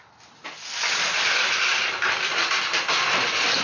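Steel exhaust system being pulled out from under the car, a steady grating scrape of metal dragging with a few knocks, starting about a second in.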